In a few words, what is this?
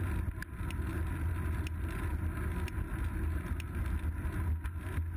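wind noise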